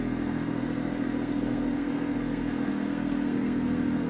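Compact tractor engine idling steadily.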